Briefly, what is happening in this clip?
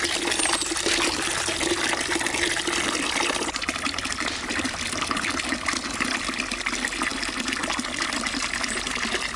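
Water from an outdoor tap pouring steadily into a large steel basin of water, with hands stirring and splashing through the water as peeled kiwi fruit are rinsed.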